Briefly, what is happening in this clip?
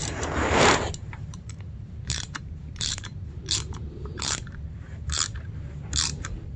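Metal tool turned by hand in the threaded zerk hole of a powder-coated snowmobile spindle.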